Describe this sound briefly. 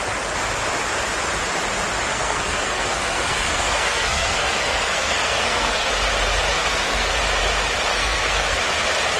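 Spring-tide water rushing and pouring over a grassy riverbank as the river overtops it.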